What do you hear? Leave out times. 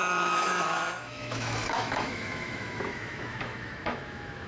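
Table saw ripping a thin waste strip off a board's edge.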